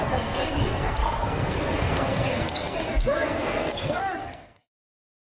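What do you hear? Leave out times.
Basketball game noise in a school gym: a ball dribbling, shoes on the court, and the voices of players, coaches and spectators.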